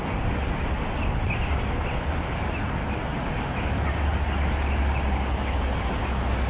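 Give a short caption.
Outdoor ambience.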